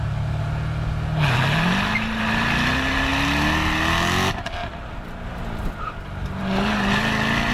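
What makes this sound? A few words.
race car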